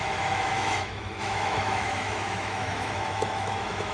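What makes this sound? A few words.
motor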